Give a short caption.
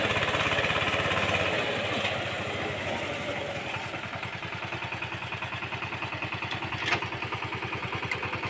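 VST Shakti 130 DI power tiller's single-cylinder diesel engine running steadily under load while its rotary tiller churns the soil.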